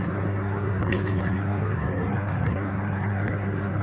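Steady low electrical hum in the background, with a few faint soft clicks as paper pieces and a glue bottle are handled.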